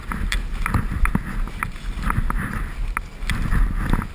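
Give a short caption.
Someone struggling on foot through deep powder snow.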